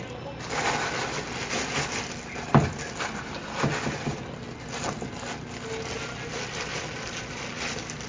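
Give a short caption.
Thin disposable plastic glove crinkling and rustling as gloved hands press ground meat into green pepper halves.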